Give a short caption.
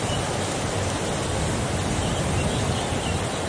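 Summer meadow ambience: a light breeze gives a steady, even hiss.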